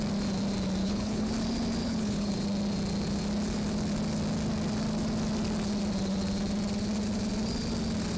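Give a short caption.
Alien v2 FPV quadcopter's electric motors and propellers buzzing, picked up close by its onboard camera. The pitch wavers a little up and down as the throttle changes.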